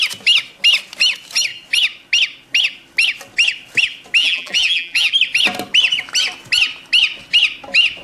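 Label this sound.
gosling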